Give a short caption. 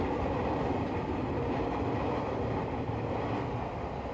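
E231 series 1000 electric multiple unit passing through the station, its wheels running over the rails with a repeated pounding from badly flat-spotted wheels, the flats it is being sent to have trued.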